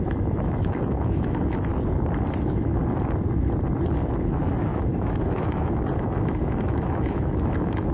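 Steady wind noise on the microphone of a bicycle-mounted camera while riding, mixed with tyre noise on asphalt and scattered light ticks.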